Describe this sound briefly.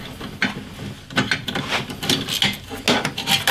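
A quick run of small metallic clicks from a hand tool undoing the 10 mm bolts that hold a car's bonnet lock.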